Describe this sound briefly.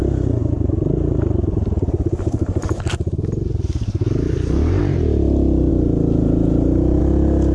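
Dirt bike engine running at low speed as it is ridden through tall grass and brush, its revs rising and falling with the throttle.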